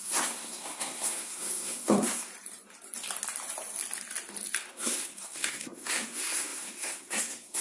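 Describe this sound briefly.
Scissors cutting through a corrugated cardboard box and its packing tape, with the cardboard scraping and rustling under the blades and hands.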